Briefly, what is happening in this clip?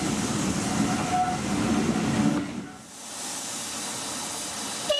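Bulleid West Country class Pacific No. 34027 'Taw Valley' letting off a steady hiss of steam.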